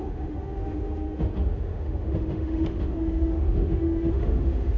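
Enoshima Electric Railway 300 series train running along the track, heard from inside the front car. There is a steady low rumble with a held hum, and short clicks of the wheels over the rails now and then.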